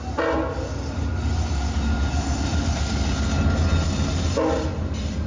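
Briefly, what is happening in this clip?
VIA Rail passenger train passing close at a station platform: the locomotive's engine rumbles steadily under the noise of wheels on rail.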